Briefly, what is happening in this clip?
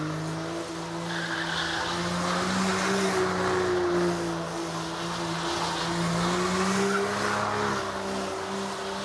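BMW 325es inline-six engine held at high revs while the car drifts, its rear tyres squealing as they spin and slide on a locked differential.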